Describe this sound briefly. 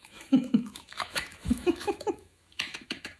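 Kissing smacks, lips pressed to a dog's cheek, coming in quick clusters of short wet pops.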